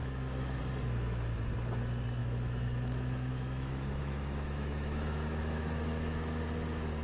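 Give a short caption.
Quad bike (ATV) engine running under way, its pitch rising and falling several times as the throttle is worked along the trail.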